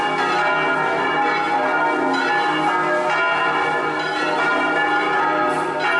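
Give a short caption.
Five bronze church bells of a six-bell peal tuned in E-flat, all but the fourth, swinging electrically in a full solemn peal. Their overlapping strokes blend into a dense, continuous clangour with no pause.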